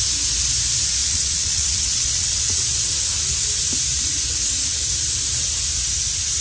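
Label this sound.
hiss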